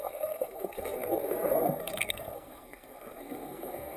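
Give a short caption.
Muffled underwater sound from a camera below the sea surface.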